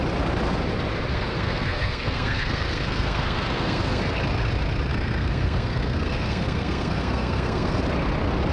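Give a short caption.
Racing kart's engine running steadily at speed, heard through the onboard camera's microphone as a loud, continuous rush with heavy low rumble.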